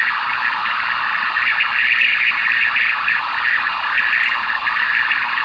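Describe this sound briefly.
Stryker SR-955HP radio's speaker giving out a steady, loud hissing, rushing noise received on 27.557 MHz: an odd signal that floats slowly through the frequencies, which the operator likens to a long train passing and others would call atmospheric noise.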